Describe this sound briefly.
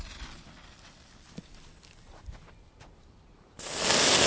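Firecrackers going off.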